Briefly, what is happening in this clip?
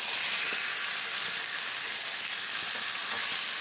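Raw pork shoulder sizzling in hot oil with garlic and onion in a nonstick wok, a steady hissing sizzle as it is stirred with a silicone spatula.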